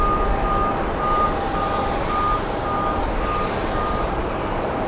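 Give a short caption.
A vehicle's reversing beeper.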